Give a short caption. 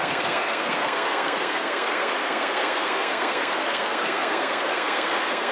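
Steady rush of water flowing through a beaver dam of piled sticks, an even hiss with no change in level.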